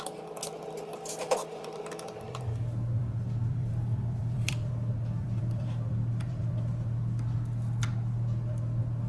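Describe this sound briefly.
Small clicks and taps of precision screwdrivers and fingertips working on the opened frame of a Samsung A3 phone, many in quick succession, over a steady hum.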